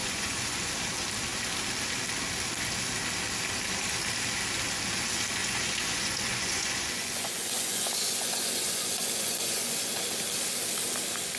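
Onions, potatoes and green peas frying in mustard oil in a wok: a steady sizzling hiss with scattered small crackles.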